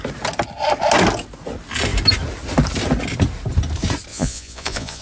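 Hard plastic dash switch panel of a Freightliner Cascadia being handled and pried loose: a string of small irregular clicks, knocks and rattles with rustling between them.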